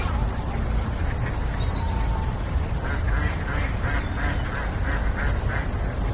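A quick run of short squeaks, about four a second, starting about two and a half seconds in and lasting a few seconds, as gloved fingers work a hollow aluminium cover onto the mouth of a plastic ink bottle. A steady low hum lies underneath.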